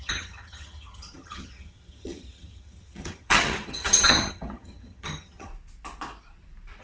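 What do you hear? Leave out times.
Water sloshing and splashing, with scattered knocks and clinks, as glass beer bottles are washed and handled during cleaning for bottling.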